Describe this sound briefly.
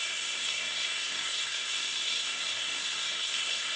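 AC TIG welding arc on 7075 aluminum, buzzing steadily as a bead is run along a T-joint with filler rod fed in by hand.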